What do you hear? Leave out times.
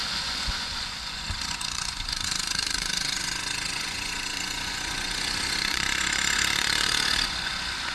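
Briggs & Stratton LO206 single-cylinder four-stroke kart engine running flat out in a race, its revs rising on the straights and falling into the corners.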